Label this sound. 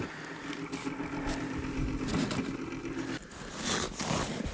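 depth finder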